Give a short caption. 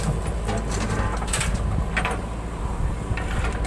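JCB 3DX backhoe loader's diesel engine running steadily while the backhoe empties a bucket of sand and swings back down to dig.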